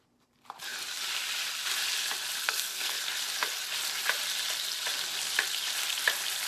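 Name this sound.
frying meat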